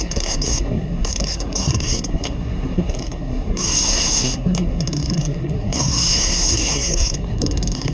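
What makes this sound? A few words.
fishing reel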